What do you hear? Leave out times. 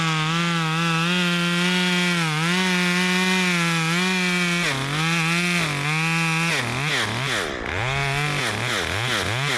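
Stihl two-stroke chainsaw cutting through a eucalyptus trunk at high revs, its pitch wavering under load.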